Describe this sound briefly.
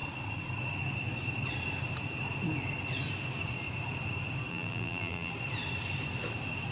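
Steady high-pitched insect drone, holding a few constant whining tones, over a low outdoor rumble.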